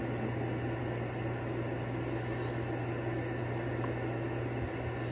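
Steady receiver hiss with a low hum underneath, coming from a Yaesu FTDX101MP HF transceiver tuned to an empty 10-meter band: no signals, only band noise.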